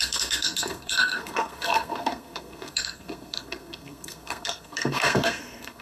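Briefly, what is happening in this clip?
Fork and knife clinking and scraping against a plate in scattered taps.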